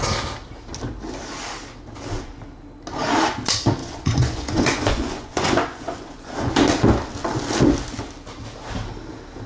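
Plastic shrink-wrap crinkling and tearing as it is stripped off a cardboard box, with a few sharp knocks as the box is handled.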